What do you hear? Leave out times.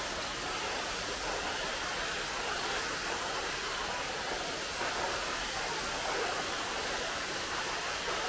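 Pinaisara Falls, a tall waterfall dropping down a cliff face, making a steady, even rush of falling water.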